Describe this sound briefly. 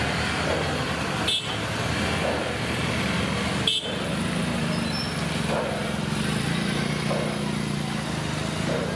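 Auto-rickshaw engine running steadily amid street traffic noise, with two brief breaks in the sound.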